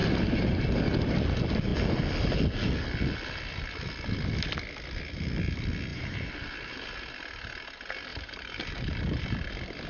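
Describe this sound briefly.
Mountain bike descending a dirt singletrack: a low rush of wind on the microphone mixed with tyre noise on the dirt, with a few sharp clicks and rattles from the bike.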